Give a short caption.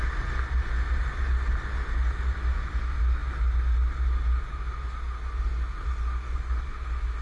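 Wind buffeting the microphone of a camera on a moving motorcycle, a heavy steady low rumble, with the motorcycle's engine and road noise running underneath.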